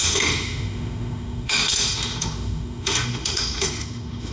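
Sharp metallic clicks and clinks in three short clusters as a hand tool works the steel bolts and hardware on the excavator's tow hitch, over a steady low hum.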